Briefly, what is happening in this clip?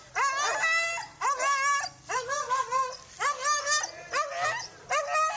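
Dogs barking and yelping at each other.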